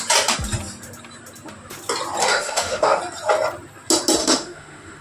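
A metal spoon clinking and scraping against a cooking pot as it is stirred. There are several sharp clinks, the loudest a quick cluster about four seconds in.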